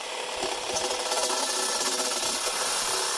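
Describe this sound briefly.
Reciprocating saw with an all-purpose blade cutting through a metal fence pole: a loud, steady, rough sawing noise.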